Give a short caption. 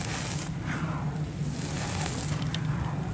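Dry, grainy sand-cement dust being swept and scooped by hand, crumbling and sifting back onto the pile. It makes a soft, gritty hiss with fine crackle that swells and fades with each sweep, several times over.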